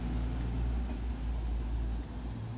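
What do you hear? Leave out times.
Road traffic: motor vehicles passing on the street, with a low engine rumble and tyre noise.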